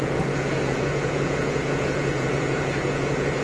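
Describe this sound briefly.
Diesel locomotive idling steadily with a low, even engine hum.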